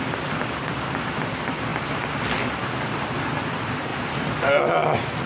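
Pouring rain falling steadily, with a few sharp taps in the first couple of seconds. A man's voice is heard briefly near the end.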